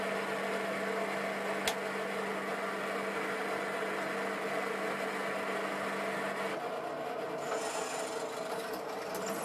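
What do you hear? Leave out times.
Benchtop drill press running, its 9/64-inch bit drilling a hole.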